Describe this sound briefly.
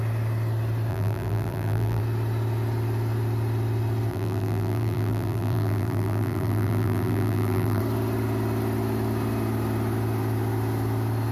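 Ford tractor engine running at a steady, constant speed with a deep, even drone, fitted with tracks and working a rotary tiller through flooded paddy mud.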